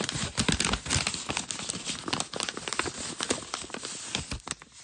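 Small kraft-paper envelope being cut open and handled: irregular paper crackling and rustling with many sharp clicks, thinning out near the end.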